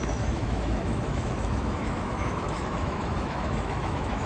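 Steady traffic rumble at a bus terminal, with city buses running and pulling around the turning loop.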